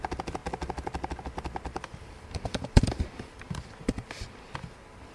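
Computer keyboard typing: a fast run of keystrokes for about two seconds, then a few separate, harder key strikes, the loudest about three seconds in.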